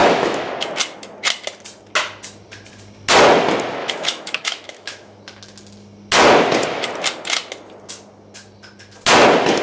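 Four shots from a Ruger Gunsite Scout bolt-action rifle in .308, about three seconds apart, each trailing off in a long echo. Between shots come smaller sharp clicks from the bolt being worked.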